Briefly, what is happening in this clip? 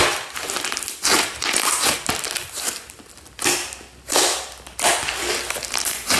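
Thick pink slime stretched, folded and pressed by hand: runs of sticky crackling with sharp pops.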